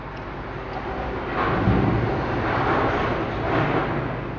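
A passing road vehicle: a rush of noise with a low rumble that swells to a peak about two seconds in and slowly fades.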